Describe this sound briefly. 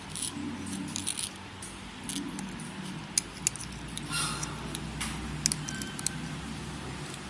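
A thin metal pick scraping and prying at the small metal parts inside a Maglite ML300L flashlight: irregular sharp metallic clicks and ticks.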